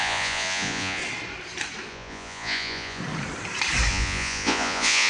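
Ice hockey play in an indoor rink: skate blades hissing across the ice, several sharp clacks of sticks and puck, and a dull thud about three and a half seconds in.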